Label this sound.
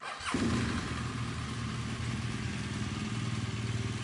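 motorcycle engine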